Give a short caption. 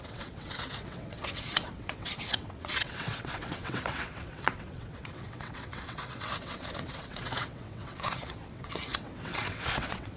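A knife blade shaving a pressed block of crunchy powder: a run of short, crisp scraping strokes at an uneven pace, with flakes breaking off. A few strokes stand out louder than the rest.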